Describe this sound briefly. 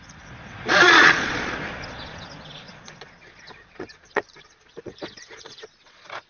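Corded electric drill run in three short bursts, each ending as the trigger is let go, while working on the wooden seat of a folding chair.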